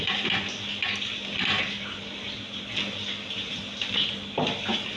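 Hands kneading and rubbing crumbly pastry dough in a stainless steel tray, with irregular knocks and scrapes of hands and dough against the metal, the sharpest about a second in.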